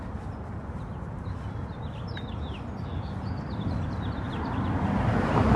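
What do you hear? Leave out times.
Road traffic: a car passes on the street.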